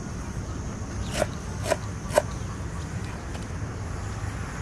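A long knife chopping fresh herbs on a wooden board: three sharp chops about half a second apart, starting about one and a half seconds in, over a steady low background hum.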